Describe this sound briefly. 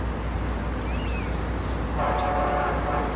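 MBTA diesel locomotive idling at a station platform with a steady low hum.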